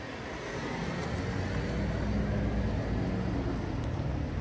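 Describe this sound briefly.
Outdoor city noise.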